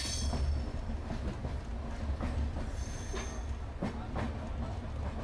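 Indian Railways passenger train rolling along a station platform: a steady low rumble, with a few sharp clacks of the wheels over rail joints late on and a brief high squeal about two and a half seconds in.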